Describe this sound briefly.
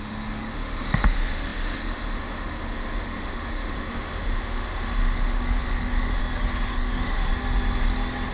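Can-Am Outlander ATV engine running as it rides along a gravel woods road; the engine note holds steady.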